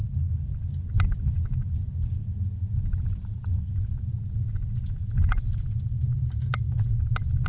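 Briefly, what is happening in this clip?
Low steady rumble of a car driving along a paved street, heard inside the cabin, with a few short knocks and rattles here and there.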